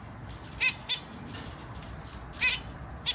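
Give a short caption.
Zebra finches giving short, nasal beeping calls, about eight of them scattered irregularly.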